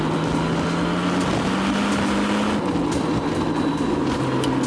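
Honda GL1800 Goldwing's flat-six engine running under way on a gravel road, its note rising from about one and a half seconds in, then dropping back in two steps, over steady tyre and wind noise.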